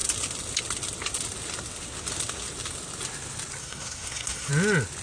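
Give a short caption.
Metal chopsticks and spoons clinking lightly against stainless steel bowls while eating, in scattered sharp ticks over a low steady hiss.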